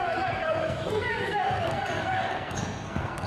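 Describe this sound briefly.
Basketball game sounds on a hardwood gym floor: a ball bouncing, short sneaker squeaks, and indistinct players' voices, all echoing in a large hall.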